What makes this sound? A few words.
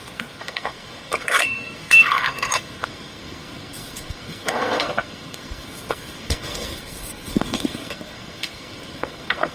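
moka pot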